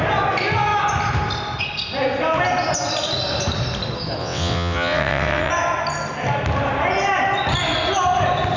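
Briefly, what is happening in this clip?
A basketball dribbled on a hardwood gym floor, its bounces echoing in the large hall, amid players' voices and short high-pitched squeaks.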